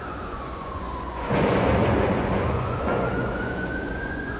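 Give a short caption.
Emergency-vehicle siren wailing: its pitch rises and falls.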